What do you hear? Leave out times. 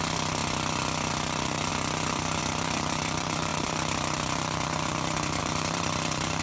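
Jackhammer drill hammering continuously as it drives a long drill rod into an earth slope, boring a hole for a soil nail. It runs loud and steady without a break.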